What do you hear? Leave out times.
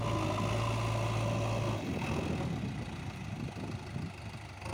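JCB 3DX backhoe loader's diesel engine running steadily as the machine drives with its front bucket lowered, scraping dry soil.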